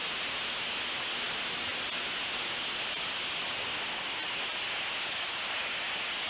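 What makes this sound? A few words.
RC plane motor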